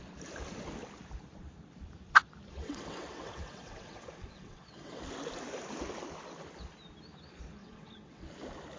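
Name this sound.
wind and water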